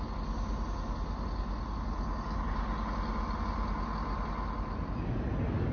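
ScotRail Class 158 and Class 170 diesel multiple units moving through the platform, their underfloor diesel engines running with a steady drone and a high whine. About four and a half seconds in this gives way to a lower, louder rumble.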